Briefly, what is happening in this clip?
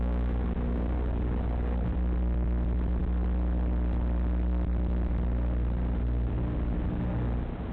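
Loud, steady electrical buzz of evenly spaced tones on an analog FPV video receiver's recording.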